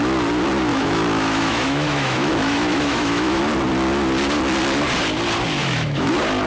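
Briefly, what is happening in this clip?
Motocross bike engines revving up and falling back again and again as they are ridden hard.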